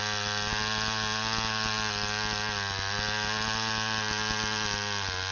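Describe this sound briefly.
McCulloch Pro Mac 700 two-stroke chainsaw running at high revs while cutting through a large log, the engine pitch wavering with the load.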